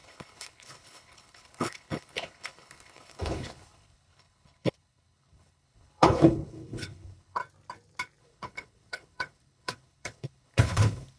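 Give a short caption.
Meatballs in thick tomato sauce simmering in a pan.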